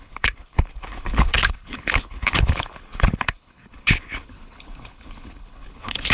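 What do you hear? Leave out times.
Handling noise from a camera being moved about and brushed against dive gear: a run of irregular knocks, scrapes and rubbing.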